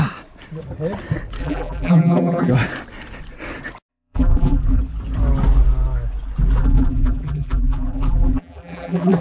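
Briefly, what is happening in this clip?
Indistinct voices over wind and water noise.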